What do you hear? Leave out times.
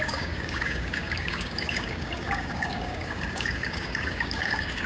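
Rain dripping and trickling steadily, with many small scattered ticks of drops.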